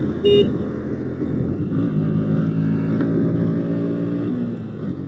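Motorcycle engine running steadily under way, its pitch lifting a little about two seconds in. A short horn beep sounds about half a second in.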